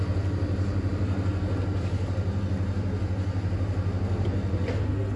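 A steady, low machine hum with a quick, even pulsing in it, settling into a smoother tone near the end. There is a single light click about four and a half seconds in.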